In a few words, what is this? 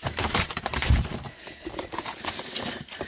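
footsteps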